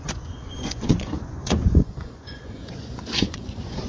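The 2015 MINI Cooper's driver door being opened: a few sharp clicks from the door handle and latch, then the door swinging open, with handling knocks.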